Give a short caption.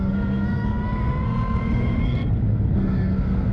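Ariel Atom race car's engine heard from on board at racing speed, its pitch climbing and dropping again and again as it pulls through the gears and lifts for corners, over a heavy rush of wind and road noise.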